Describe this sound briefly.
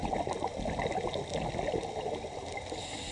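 Muffled underwater rush picked up by a camera in a waterproof housing.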